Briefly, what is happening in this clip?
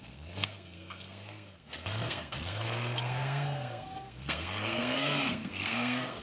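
Lifted Jeep Cherokee's engine revving up and down again and again under load as it crawls over rocks up a steep slope, with a few sharp knocks.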